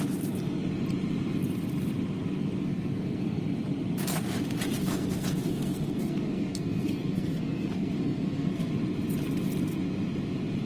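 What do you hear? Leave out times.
Powdery freezer frost being chewed close to the microphone, with sharp crunches now and then over a steady low hum.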